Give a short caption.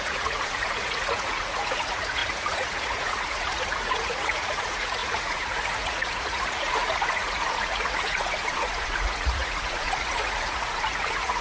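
Steady running water like a stream, an even rushing flow that does not change.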